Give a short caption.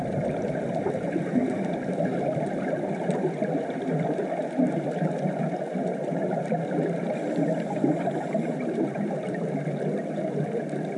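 Muffled underwater ambience heard through a GoPro's waterproof housing: a steady low rush of water.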